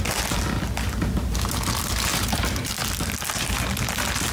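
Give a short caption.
Clear plastic bags of pins crinkling as they are handled and turned over: irregular crackling.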